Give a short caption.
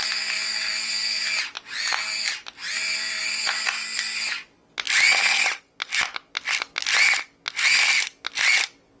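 The motor of a Riviela rechargeable electric grinder whines as it grinds black peppercorns.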